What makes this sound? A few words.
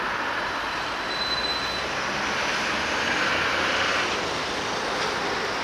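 ambient noise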